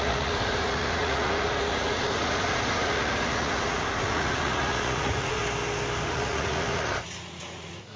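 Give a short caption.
Concrete mixer with attached concrete pump running steadily.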